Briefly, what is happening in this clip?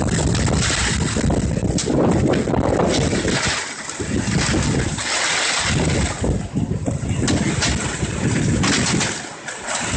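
Severe thunderstorm wind blowing hard in gusts and buffeting the microphone with a loud rumble, easing briefly a few times.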